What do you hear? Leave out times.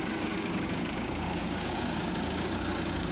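Massey Ferguson 385 tractor's diesel engine running steadily while the tractor pulls a spring-tine cultivator through tilled soil.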